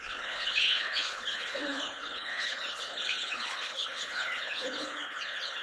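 Many young chicks peeping together: a steady chorus of short, overlapping high chirps.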